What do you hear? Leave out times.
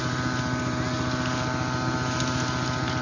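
A small engine running steadily at an even speed, with a few light snaps and rustles from dry branches being handled.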